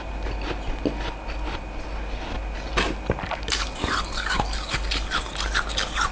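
Slushy ice being chewed in the mouth: soft crackling at first, then a dense run of crisp crunches through the second half.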